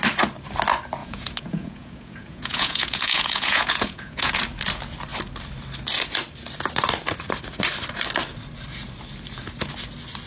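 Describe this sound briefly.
Packaging being unwrapped and handled by hand.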